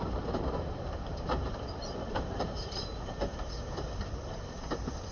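Narrow-gauge steam locomotive Palmerston rolling past slowly, with a low rumble and irregular clicks of its wheels over the rails.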